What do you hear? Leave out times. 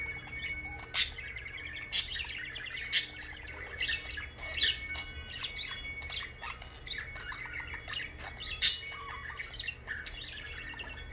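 Blue budgerigar chattering: a continuous warble broken by sharp, high chirps, some much louder than the rest, scattered throughout.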